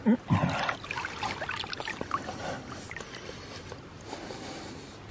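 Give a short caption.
Lake water gurgling and sloshing against a camera held at the water's surface.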